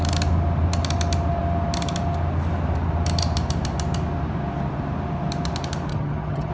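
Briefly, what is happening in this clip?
Plastic gears of a hand-cranked LEGO Technic 42128 tow truck winch clicking in short bursts of quick ratchet-like clicks as the knob is turned to reel in the string.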